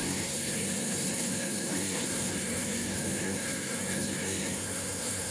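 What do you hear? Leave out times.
Steady mechanical hum of a running machine, a drone with several pitched layers.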